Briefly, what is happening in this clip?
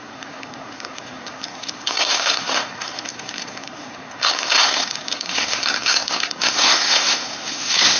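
Plastic bags crinkling as they are handled: a zip-lock bag and a bag of ice. It comes in several separate bursts.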